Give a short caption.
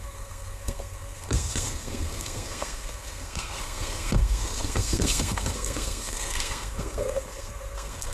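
Handling noise from wiring being worked into a plastic harness connector by hand: a handful of sharp clicks and taps of plastic and pin.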